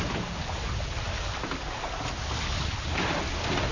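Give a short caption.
Wind buffeting a camera microphone mounted high on a foiling A-Class catamaran, over the rushing hiss and spray of water off the hull and foils at speed.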